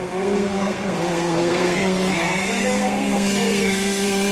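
Several small 50cc two-stroke motocross bike engines running hard, their pitch wavering with the throttle. From about two seconds in, one gets louder and higher as the bike passes close.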